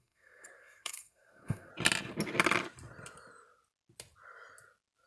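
Crushed aluminium coffee capsule and metal pliers clinking in the hands: a few sharp clicks, then about a second of jingly metallic rattling about one and a half seconds in, and one more click near the end.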